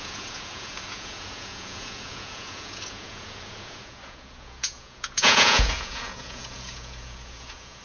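Cotton wool soaked in liquid oxygen burning with a faint steady hiss; about five seconds in, two sharp clicks and then a loud whoosh with a thump as a second oxygen-soaked sample is lit and flares up.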